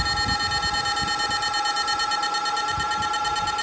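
A 16-FET electrofishing inverter, its lid removed so it sounds louder, giving a steady high-pitched electrical whine made of two strong tones and fainter higher ones while its pulse-width knob is being turned.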